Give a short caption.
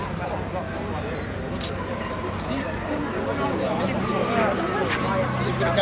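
Car engines idling in a queue.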